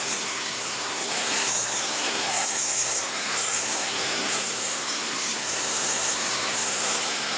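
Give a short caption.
Many small birds chirping and twittering in short, high calls throughout, over a steady hiss of background noise.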